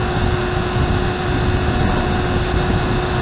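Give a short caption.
RMRC Penguin FPV plane's electric motor and pusher propeller, heard through the onboard Mobius camera in cruising flight.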